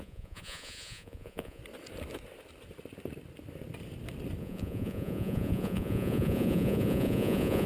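Wind rushing over a helmet-mounted action camera's microphone as a skier gathers speed downhill, swelling from about three and a half seconds in until it is loud. Under it, skis scrape and hiss on soft, slushy snow.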